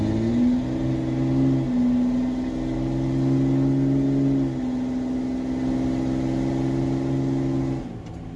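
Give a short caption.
Ram 2500's 5.9 Cummins turbo diesel heard from inside the cab while driving, pulling through the gears, its pitch holding, rising and stepping between shifts.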